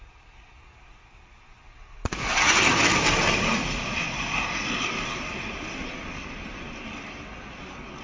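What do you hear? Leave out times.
Jet aircraft launching from an aircraft carrier's catapult.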